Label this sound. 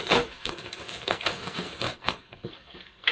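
bubble wrap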